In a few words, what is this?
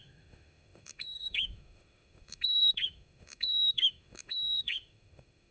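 prenjak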